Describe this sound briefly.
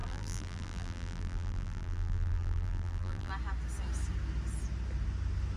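Engine and road noise heard from inside a moving Hyundai van's cabin.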